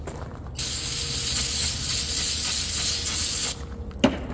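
Aerosol spray can spraying in one continuous hiss for about three seconds, onto a rag to clean a hydraulic cylinder rod, then a sharp knock as the can is set down.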